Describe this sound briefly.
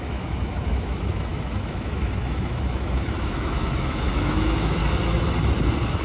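Engine running and tyre noise from a Mercedes-Benz Sprinter-based minibus pulling away and driving past, over a steady traffic rumble.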